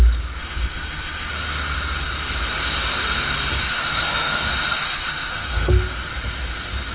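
Low, uneven rumble of wind or handling on the microphone over a steady high background hiss, with a single soft knock about five and a half seconds in.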